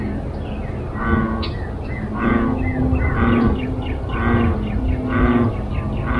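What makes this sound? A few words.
animal call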